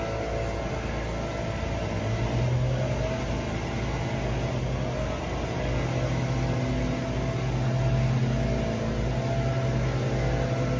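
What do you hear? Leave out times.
Small gasoline engines of commercial lawn mowers running steadily while a walk-behind mower cuts grass.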